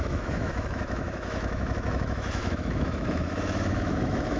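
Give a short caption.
Aprilia Tuareg 660 parallel-twin engine running at steady trail speed on a dirt road, mixed with wind and tyre noise.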